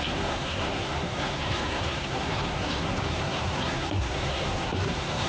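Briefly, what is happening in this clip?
Sliced onions and chillies sizzling quietly in ghee in a wok, a steady frying hiss.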